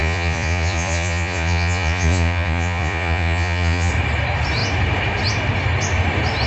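Small birds chirping in many short, quick calls over a steady low rumble.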